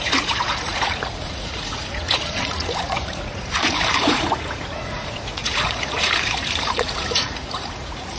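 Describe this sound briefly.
Pond water sloshing and trickling off a round lift net as it comes out of the water.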